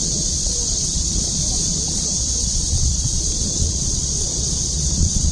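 A loud chorus of crickets chirping: a steady, high-pitched, unbroken trill. About five seconds in, a brief low rumble cuts across it.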